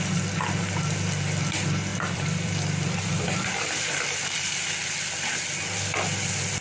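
Chopped onions and green chillies sizzling in hot oil in a black handi pot, stirred with a wooden spatula that knocks against the pot a few times. A steady low hum runs underneath and cuts off suddenly near the end.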